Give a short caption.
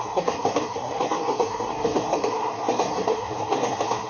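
Maharaja Express luxury passenger coaches passing close by at speed: a steady rumble with a regular clickety-clack of wheels over rail joints.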